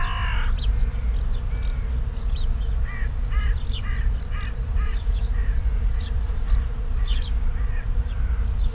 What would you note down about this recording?
09:31 Berlin, Tempelhofer Feld - field ambience at morning